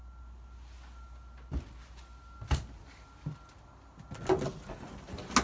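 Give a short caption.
Handheld walk through an empty room: about six sharp knocks and thumps of footsteps and a door being pushed.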